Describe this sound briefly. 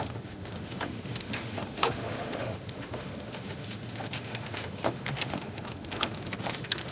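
Wet nylon gill net being hauled hand over hand into a wooden boat, water dripping and pattering off the mesh onto the deck and the river, with many small clicks and knocks of the net and its floats against the boat's planks.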